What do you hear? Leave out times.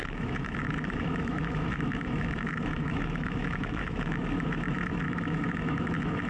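Steady wind rush buffeting a bike-mounted action camera's microphone while cycling at speed, mixed with tyre and road noise.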